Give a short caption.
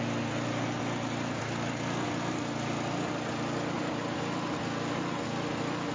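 Mountfield SP470 lawnmower's Briggs & Stratton engine running at a steady speed, after an extra carburettor-to-tank diaphragm was fitted to improve the seal. The owner says it still doesn't run quite as he wants it to.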